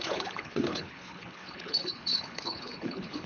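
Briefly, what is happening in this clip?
Water lapping and splashing against a small boat's hull, with scattered clicks and knocks from handling gear on deck.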